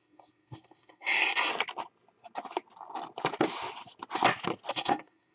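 A cardboard hobby box of 2018 Panini Select cards being picked up and handled. A scraping rustle comes about a second in, then more rustling with several sharp knocks near the end.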